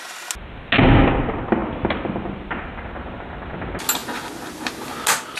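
A knock about half a second in that dies away, then a few light clicks and taps as a small plastic part and a fine pointed tool are handled on a cutting mat.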